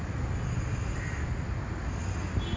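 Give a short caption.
Steady street traffic noise, with faint snatches of people's voices now and then.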